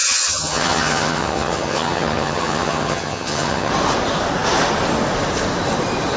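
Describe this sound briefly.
Car factory assembly-line noise.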